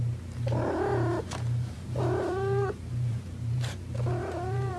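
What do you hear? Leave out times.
Tabby cat meowing close up.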